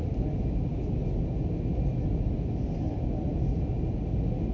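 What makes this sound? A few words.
airliner cabin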